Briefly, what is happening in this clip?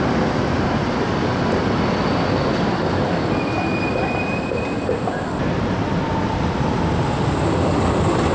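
Tatra T3SUCS tram running past on street track: a steady rumble of wheels on rail and running gear.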